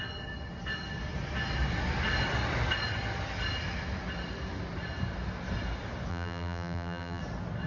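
NJ Transit bilevel passenger coaches rolling past close by along a station platform: a steady rumble of wheels on rail with faint high squealing over it.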